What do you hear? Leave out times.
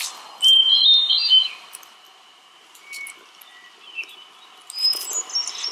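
Songbirds chirping in short high phrases over the crackle and snap of a small wood campfire as sticks are added to it. Several sharp pops stand out.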